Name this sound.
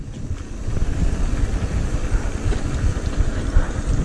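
bicycle riding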